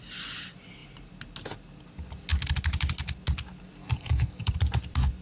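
Computer keyboard typing: a run of quick keystroke clicks entering a short terminal command, ending in a sharper, louder keypress near the end as Enter is struck.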